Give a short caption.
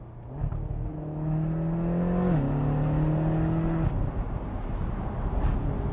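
Ferrari California 30's 4.3-litre naturally aspirated V8 pulling under throttle with the roof down.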